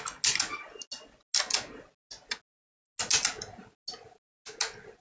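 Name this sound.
computer mouse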